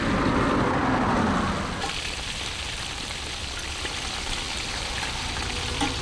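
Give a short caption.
Quail pieces deep-frying in a black iron kadai of hot oil, a steady sizzle.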